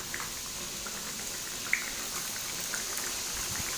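Battered tempeh pieces deep-frying in hot oil in a small pan: a steady sizzle with scattered small pops. A soft bump comes about three and a half seconds in.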